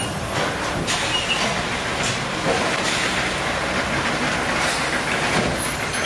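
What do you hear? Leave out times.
Automatic bag palletizing machine running.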